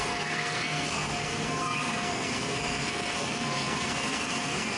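Steady drone of an electric air blower keeping an inflatable slide inflated, with a constant pitched hum running through it.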